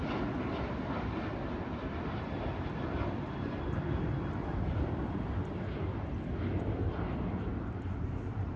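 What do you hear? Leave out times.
Jet engines of a Delta Boeing 737 at takeoff thrust as it lifts off and climbs out.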